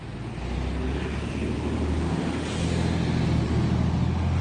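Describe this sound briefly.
Street traffic.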